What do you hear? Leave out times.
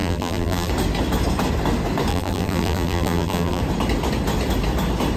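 New York City Subway R62A train on the 6 line running along an elevated steel structure.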